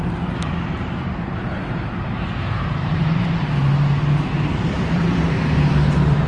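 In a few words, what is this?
road traffic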